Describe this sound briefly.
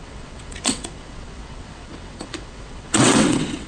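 Friden STW-10 electromechanical calculator being worked through a subtraction.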